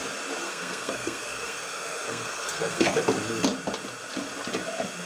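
Goat meat sizzling in a hot steaming metal pot with a steady hiss. About two and a half seconds in, a short run of sharp knocks and scrapes as red masala paste goes into the pot.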